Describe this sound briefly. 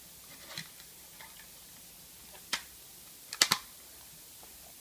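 Plastic CD jewel case handled and snapped shut.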